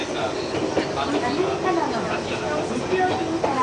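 Electric commuter train running along the track, heard from inside the carriage, with people's voices over it.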